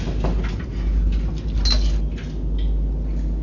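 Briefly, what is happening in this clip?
Knocks and clatter of double doors being pushed open.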